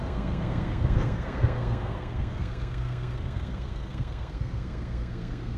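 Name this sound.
car engine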